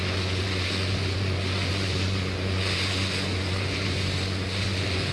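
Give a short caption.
A riverboat's engine running at a steady cruising drone, with wind and water rushing past the moving bow.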